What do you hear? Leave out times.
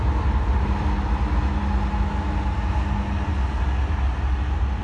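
Norfolk Southern freight train passing close by, led by a DC-to-AC converted diesel locomotive.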